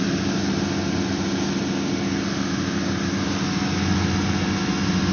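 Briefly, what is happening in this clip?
Rotary compressor and exhaust fan of a homemade dehumidifier built from window AC coils, running with a steady hum and rush of air.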